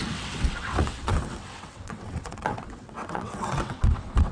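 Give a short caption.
Footsteps of someone in socks walking on a wooden floor.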